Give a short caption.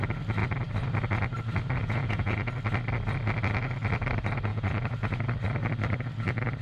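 B&W two-stroke slow-speed marine diesel main engine running at about 51 rpm and 7600 kW, heard up at its cylinder tops.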